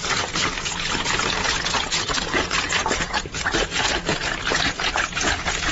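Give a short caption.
Water sloshing inside crumpled plastic water bottles, with the thin plastic crinkling, close to the microphone: a quiet, dense stream of small splashes and crackles.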